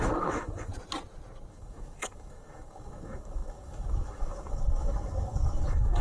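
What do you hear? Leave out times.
Bajaj Avenger motorcycle rolling on a push-start: an uneven low rumble from the rolling bike and wind on the microphone.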